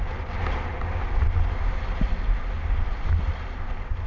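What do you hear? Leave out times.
Wind buffeting the microphone of a cyclist's camera while riding downhill on a road bike, a heavy fluttering rumble over a steady rush of tyre and road noise.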